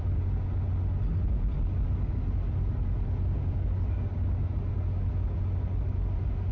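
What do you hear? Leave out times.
Volvo 144 E's four-cylinder engine and tyre noise heard from inside the cabin while cruising at a steady speed: a steady low drone with no change in pitch.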